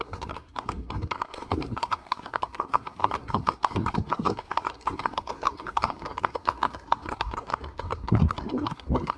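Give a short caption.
Hoofbeats of a Tennessee Walking Horse gelding on asphalt pavement: a quick, steady clip-clop of sharp hoof strikes as he is ridden along at his walking gait.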